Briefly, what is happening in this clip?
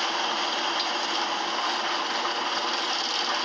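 Optare Solo bus engine running with a steady harsh, rasping noise, heard from inside the passenger saloon: the sign of a noisy engine fault.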